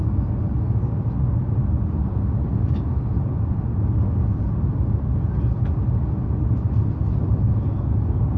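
Steady low rumble of a Narita Express E259-series electric train running, heard from inside the passenger car, with a few faint clicks.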